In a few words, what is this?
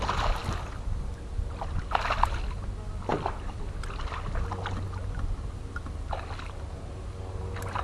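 fish splashing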